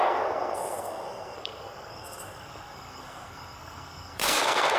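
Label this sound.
pistol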